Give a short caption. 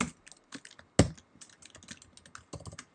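Typing on a computer keyboard: irregular key clicks with short pauses between runs, a few strokes louder than the rest.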